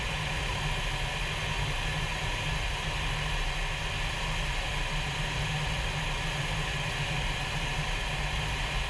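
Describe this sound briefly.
Fighter jet's engine and rushing air heard inside the cockpit in flight: a loud, steady noise with a deep low rumble and a hiss on top, unchanging.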